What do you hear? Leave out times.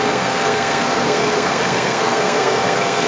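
Steady mechanical hiss with a faint hum from a tyre-changing machine holding a truck wheel.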